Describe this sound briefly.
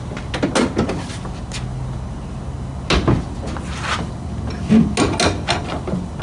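Tie-down straps being taken off a bar on the van's rear door: a string of separate clicks and clanks from the hooks and door hardware.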